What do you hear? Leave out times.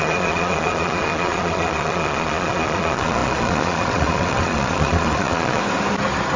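Metal lathe turning a cast iron piston blank, the cutting tool taking a cut: a steady machine whirr with faint steady tones.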